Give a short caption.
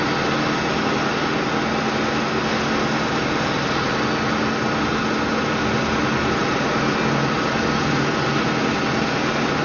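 Ford F450's 6.4L Power Stroke diesel engine running steadily, driving the hydraulics that move the aerial boom, with a steady hum and whine.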